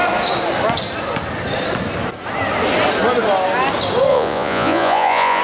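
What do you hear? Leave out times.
Game sound in a school gym during a basketball game: a ball bouncing on the hardwood court, sneakers squeaking in short high chirps, and voices from players and crowd throughout.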